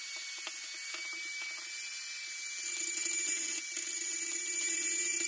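Small orange cordless rotary tool running with a steady high-pitched whine. About two and a half seconds in, its bit is put to the steel jaws of a pair of needle-nose pliers, and a louder grinding of bit on metal joins the whine.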